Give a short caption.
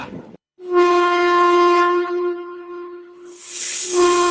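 Diesel locomotive horn sounding in about four long blasts, one of them at a different pitch, with the rumble of the running train under the first.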